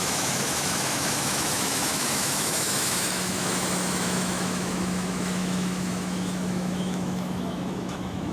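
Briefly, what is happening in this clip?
Thick slurry gushing from a submersible slurry pump's discharge hose into a pit.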